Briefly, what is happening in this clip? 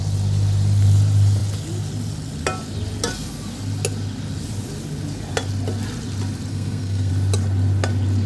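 Curry bubbling and sizzling in a metal kadai while a wooden spatula stirs and scrapes it, with sharp knocks now and then.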